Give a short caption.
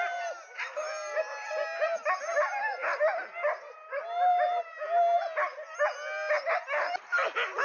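A harnessed team of sled-dog huskies barking, yipping and howling together, excited and eager to run. Quick bursts of barking come first.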